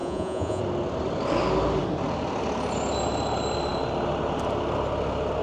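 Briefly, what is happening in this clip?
Street traffic under an elevated rail line, with vehicle engines running steadily, heard from a moving e-bike.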